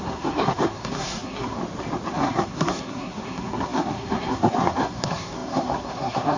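Ballpoint pen scratching faintly on a brown card template in many short strokes as lines are drawn and scribbled on it.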